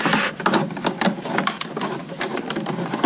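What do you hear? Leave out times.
Stiff clear plastic packaging crinkling and clicking in irregular crackles as hands work a graphing calculator out of it.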